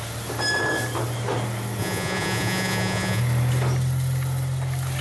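The electric ride-on pedal car's 24 V, 450 W motor and drive hum steadily as the car drives across a concrete floor. The sound grows louder as the car approaches, with a few short rushes of tyre and drive noise, and dies away near the end as it stops.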